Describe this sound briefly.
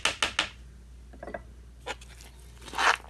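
A metal spoon stirring and folding mayonnaise-dressed chicken salad with chopped celery, onion, grapes and pecans in a wooden bowl.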